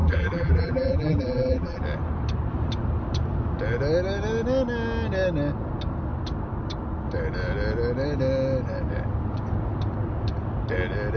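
Steady car engine and road noise inside the cabin. A man's voice sings wordless phrases of a tune over it, about four times.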